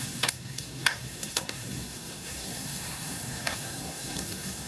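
Metal ladle stirring bitter gourd in a wok of simmering coconut milk, with a few sharp clinks of the ladle against the pan over a steady sizzle.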